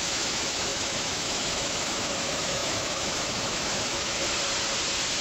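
Coal pouring steadily out of the bottom discharge doors of a BOBR hopper wagon into the track hopper below, a loud continuous rush, with a faint steady hum underneath.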